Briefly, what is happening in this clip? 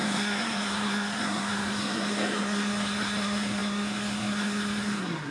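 A large engine running steadily nearby with a low, even hum.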